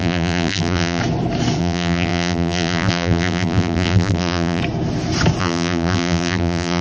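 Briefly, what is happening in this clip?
Two young Pharaoh Hound puppies wrestling on a blanket: soft scuffling and scratching of paws and bodies, with scattered light taps, over a faint steady hum.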